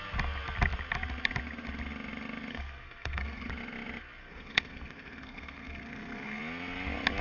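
KTM 125 EXC two-stroke enduro engine at low, steady revs while the bike rides over rough ground, with scattered knocks and clicks. Near the end the pitch climbs and it grows louder as the throttle opens.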